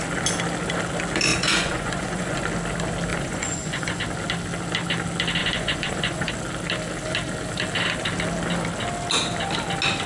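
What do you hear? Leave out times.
A pot of chop suey simmering with a steady bubbling hiss.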